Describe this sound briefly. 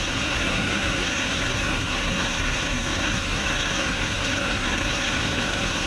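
Cessna 172's four-cylinder piston engine and propeller running steadily in flight, a constant drone heard inside the cockpit.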